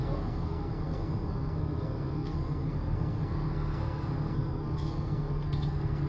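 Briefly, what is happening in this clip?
Cabin noise of a MAZ-203T70 trolleybus on the move: a steady low rumble of tyres and running gear with a faint, even electric hum underneath.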